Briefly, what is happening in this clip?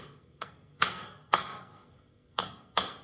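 Kitchen knife chopping through raw meat onto a round wooden chopping board: seven sharp knocks at an uneven pace, each ringing briefly.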